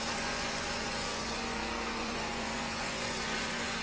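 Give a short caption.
Drain-cleaning machine running steadily at a constant speed: an even droning hum with a hiss over it.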